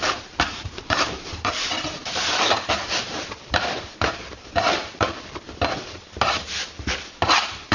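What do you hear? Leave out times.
Kitchen utensils and dishes clattering and scraping in quick, irregular strokes.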